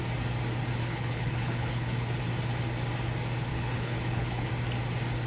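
A steady low hum under an even hiss, unchanging throughout: a constant machine or electrical drone in the background.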